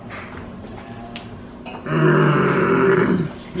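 A toddler making a loud, held vocal noise at one steady pitch, starting about halfway through and lasting about a second and a half.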